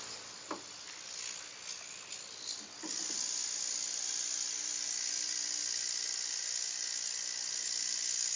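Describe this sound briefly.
Ultrasonic cleaner running with a steady high hiss and a faint hum.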